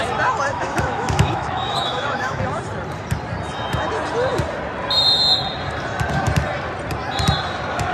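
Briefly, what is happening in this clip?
Background din of a large hall full of volleyball courts: voices chattering and calling out, with volleyballs thudding on the floor now and then.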